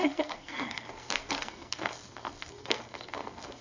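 A toddler's feet stepping and stamping on a crinkle play mat, its plastic sheet giving irregular sharp crinkles and crackles.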